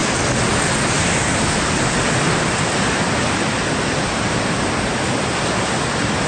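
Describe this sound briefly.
Whitewater rapids rushing loudly and steadily.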